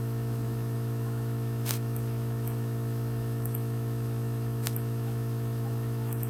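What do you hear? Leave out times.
Steady low electrical mains hum with no speech.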